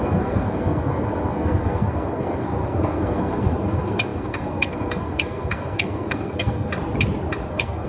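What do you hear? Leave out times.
Tractor-trailer cab interior while cruising on the highway: steady engine drone and road noise.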